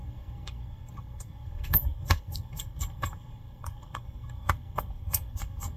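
Light, irregular clicks and taps of fingers handling the internals of an opened smartphone, working at its flex ribbon cables and frame, over a faint steady hum.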